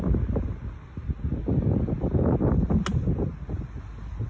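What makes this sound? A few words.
golf club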